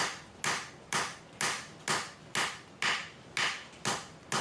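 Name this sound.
hammer on anvil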